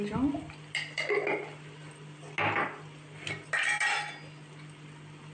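Slotted steel spatula scraping and clinking against an aluminium pot while stirring a thick gravy, in three short bouts.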